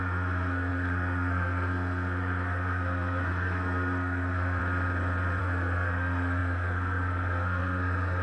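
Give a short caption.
Motor and propeller of an FPV model airplane in flight, heard from on board: a loud, steady drone that holds one pitch throughout.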